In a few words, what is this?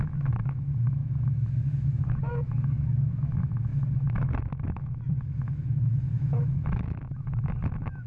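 motorboat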